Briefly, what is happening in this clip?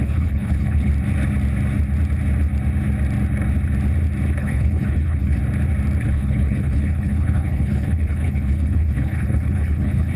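Aluminium motorboat running at speed, its 250 hp Evinrude outboard giving a loud, steady drone under hull and water noise.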